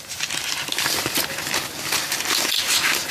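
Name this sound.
paper rustling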